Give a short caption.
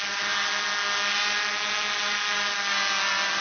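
DJI F450 quadcopter's motors and propellers buzzing in flight with a steady multi-toned whine.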